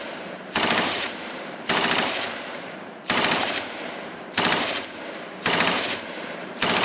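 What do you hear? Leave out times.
Belt-fed machine gun firing from a bipod.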